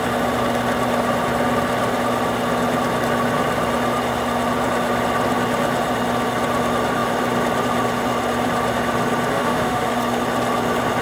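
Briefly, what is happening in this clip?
Harbor Freight 7x10 mini lathe running at a steady speed while taking a turning cut on a metal bar, giving a constant machine hum with a steady whine.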